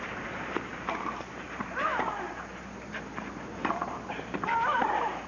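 Tennis rally on a clay court: racket strikes and ball bounces about once a second over a crowd murmur, with voices calling out about two seconds in and again near the end.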